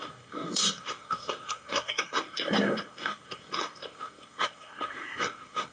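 Close-up chewing, with wet mouth clicks and smacking, of someone eating an omelette and raw cucumber, and one sharp click about a second in.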